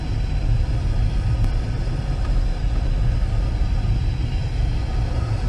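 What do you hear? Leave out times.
Steady rush and low rumble of airflow around a glider's canopy in flight while thermalling.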